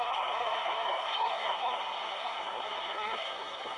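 Steady background hiss, with one faint short tick about a second in.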